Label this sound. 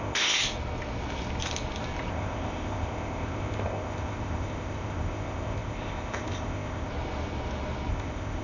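handling noise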